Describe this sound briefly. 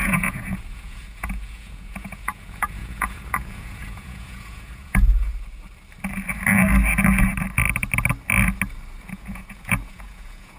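Skis sliding over groomed, packed snow in a steady low hiss.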